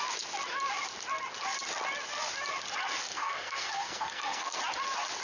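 Beagles baying over and over, many short pitched calls in quick succession, as the pack runs a rabbit on its scent trail.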